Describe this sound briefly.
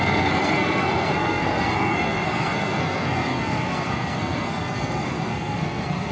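Wheels of a container freight train's flat wagons running on the rails as the train passes, loud and steady.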